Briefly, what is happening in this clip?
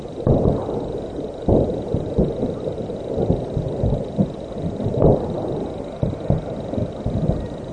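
Ammunition cooking off in a burning depot: an irregular string of bangs and pops over a continuous low rumble, with a few much louder cracks among them.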